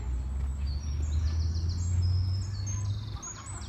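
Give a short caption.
Woodland songbirds singing, with many short, fast trilled phrases.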